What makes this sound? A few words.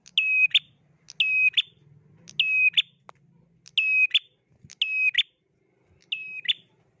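songbird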